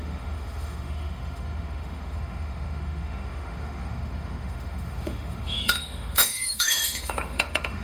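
Steady low rumble, then a quick cluster of sharp metallic clinks with brief ringing about five and a half to seven and a half seconds in, from a steel horn mounting plate and hand tools being handled on a concrete floor.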